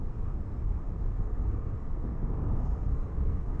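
Motorcycle running on the road, heard from the rider's own bike as a steady low rumble with no clear tones.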